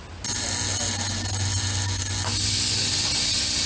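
A steady hiss over a low hum from the homemade test-tube cathode ray tube rig running on high voltage. It starts suddenly about half a second in. A sharp click comes about two and a half seconds in, after which a quieter hiss continues.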